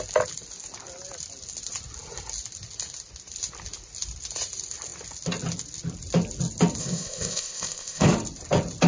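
Irregular knocks and clicks of cooking gear being handled at a small camp grill with a wire grate: a quick cluster just after the start, then a run of them over the last four seconds, the two loudest near the end.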